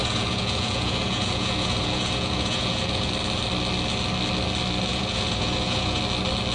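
Old Broan bathroom exhaust fan running steadily and loudly: an even motor hum made of several steady tones over a rush of air.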